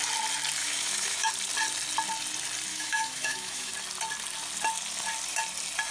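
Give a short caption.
Hot tempering oil with fried dried red chillies, onion, garlic and cumin seeds poured from a frying pan onto a pot of khichuri, sizzling and slowly dying down.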